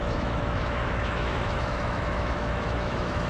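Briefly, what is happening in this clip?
Motorcycle engine running steadily at cruising speed, with wind noise over the microphone.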